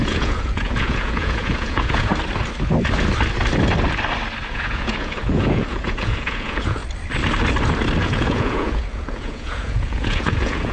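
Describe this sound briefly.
Wind buffeting the camera microphone and mountain bike tyres rolling fast over a dirt and gravel trail, with frequent knocks and rattles from the bike over stones and bumps.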